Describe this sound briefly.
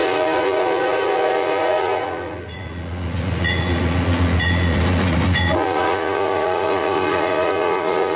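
Diesel locomotive of an Amtrak California passenger train running with a deep, steady rumble as it arrives, its horn sounding a chord of several notes.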